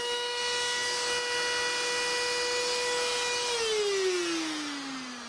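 Electric die grinder with a carbide rotary burr running at full speed with a steady high whine, then switched off about three and a half seconds in, its pitch falling as it spins down. The repairman says running a burr bent by kickback like this brings loud noise and vibration that wreck the grinder's bearings.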